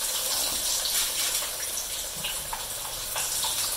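Chicken cutlets sizzling as they pan-fry in hot oil in a skillet: a steady hiss with scattered small crackles.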